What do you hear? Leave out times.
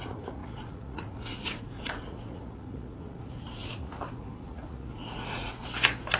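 Paper pages of a picture book being handled and turned: soft rustles and rubs.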